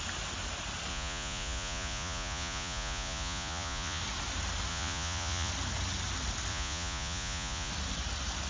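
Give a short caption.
Steady hiss and splash of a fountain's spray and a small cascade falling into a pond.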